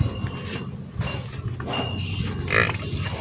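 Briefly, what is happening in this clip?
A Murrah buffalo calf biting and chewing green fodder held out to it, with the leaves rustling.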